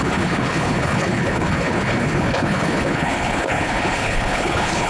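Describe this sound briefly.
Petromax HK500 kerosene pressure lantern burning with a steady loud hiss.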